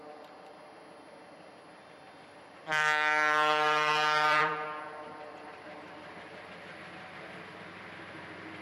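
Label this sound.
train horn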